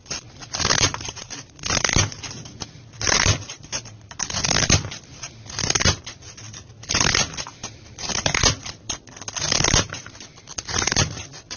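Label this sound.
scissors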